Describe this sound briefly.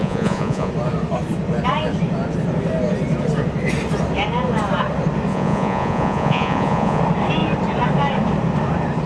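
Steady running rumble of an electric commuter train heard from inside the carriage, with indistinct voices talking over it.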